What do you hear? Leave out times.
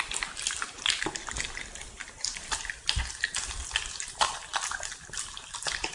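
An Italian greyhound eating raw minced meat from a steel bowl: wet, irregular smacking and chomping, a quick run of clicks and slurps with no pause.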